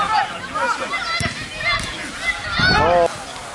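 Players' voices calling out on a football pitch, with one loud, drawn-out shout about three seconds in and two sharp knocks before it.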